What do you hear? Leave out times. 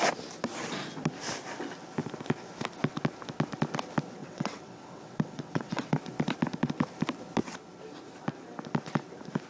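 Stylus tapping and clicking against a tablet screen while writing by hand.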